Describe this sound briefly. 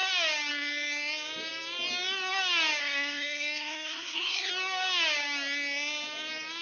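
Open Rat control-line racing model's two-stroke engine screaming at full speed as the plane circles.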